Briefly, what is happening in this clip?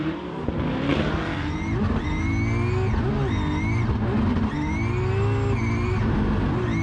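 Drift car at full throttle with tyre squeal.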